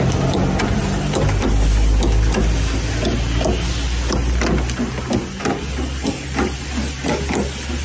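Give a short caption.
Battery-powered backpack sprayer's pump whirring while the wand sprays the limestone paving.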